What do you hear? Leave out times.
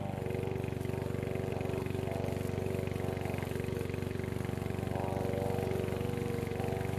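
Vigorun VTC550-90 remote-control tracked mower's petrol engine running steadily under load as it cuts through long grass.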